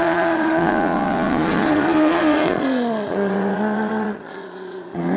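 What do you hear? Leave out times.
Several historic rally cars, among them an air-cooled flat-six Porsche 911 and a Ford Escort Mk2, driven flat out one after another on a gravel stage. Engines rev up hard and drop at each gear change as the cars pass, with gravel and tyre noise under them.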